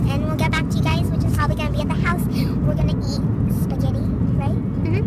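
Steady low rumble of a car heard from inside the cabin, with a girl's voice talking over it in short phrases throughout.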